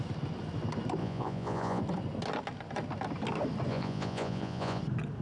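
Scattered clicks, knocks and rustling from hands and gear being handled around a stretcher, over a low steady hum. The loudest knock comes about halfway through.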